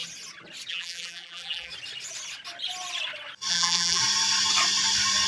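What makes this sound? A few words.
frying oil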